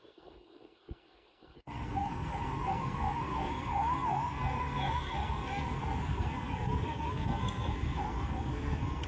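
ALCO WDM-3A diesel locomotive's 16-cylinder engine running loudly close by, starting suddenly about one and a half seconds in. Over it a siren warbles rapidly up and down, about two to three sweeps a second, weakening near the end.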